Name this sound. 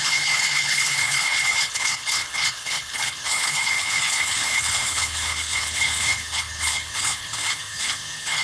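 rotary tool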